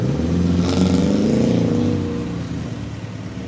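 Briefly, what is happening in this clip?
A small 4x4 off-roader's engine revving up and down as it climbs a steep dirt trail under load.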